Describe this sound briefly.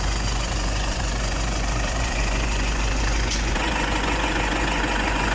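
Toyota Innova's 2.5-litre 2KD-FTV four-cylinder turbo-diesel idling steadily with a light diesel clatter, running smoothly, which the seller calls very crisp.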